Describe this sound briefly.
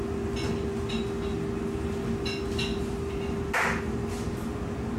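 Kitchen clatter from cooking: scattered light clinks and taps of dishes and utensils over a steady low hum.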